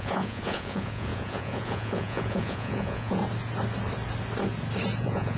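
Scattered small clicks and taps of hand tools and wiring being handled during electrical work, about nine at uneven intervals, the sharpest a little over four seconds in, over a steady low hum.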